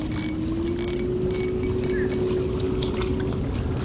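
A spinning reel being cranked, with a few quick clicks right at the start, as a small bluegill is reeled in. Under it is a steady low hum that rises slightly in pitch about a second in.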